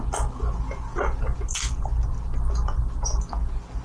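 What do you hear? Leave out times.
Close-miked, quiet chewing of a fried chicken drumstick: irregular wet lip smacks and mouth clicks as meat is bitten and pulled off the bone and chewed.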